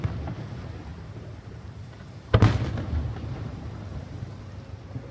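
Aerial firework shell going off across the water with a sharp boom about two seconds in, then a low rolling rumble. The tail of an earlier boom fades at the start.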